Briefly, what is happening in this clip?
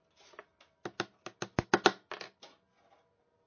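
A hammer driving nails into pine lattice slats. The blows come in short runs of quick strikes, several in a row, with pauses between the runs.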